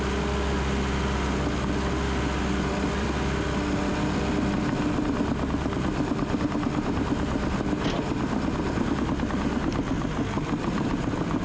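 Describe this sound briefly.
Cat D3 bulldozer's diesel engine running under working load, heard from the operator's seat, its note rising and falling as the blade pushes brush and dirt.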